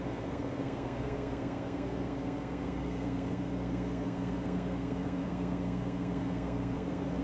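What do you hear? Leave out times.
Steady machinery hum inside a vehicle, a low drone made of several unchanging low tones over a faint hiss.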